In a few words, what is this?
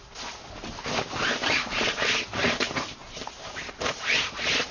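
bedding rustling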